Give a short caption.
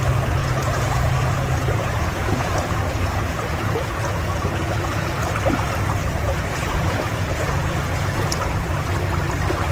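Water rushing and gurgling past a boat's hull in a strong tidal current, over a steady low drone.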